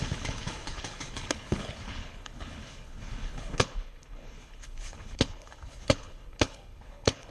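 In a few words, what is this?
paintball marker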